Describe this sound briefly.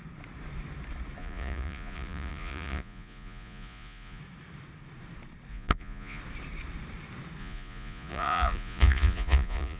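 Wind rushing over a helmet-mounted action camera's microphone, with the scrape and hiss of a snowboard sliding and carving over packed snow.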